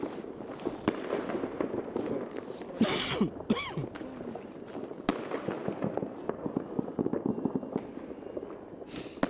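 Many fireworks going off: a continuous crackle of pops and bangs, with two louder bursts about three and nine seconds in.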